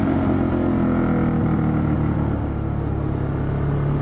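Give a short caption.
A 2012 KTM 690 Duke's single-cylinder engine under way, its note rising and falling several times as the rider accelerates and eases off through the bends, over a steady rush of wind noise.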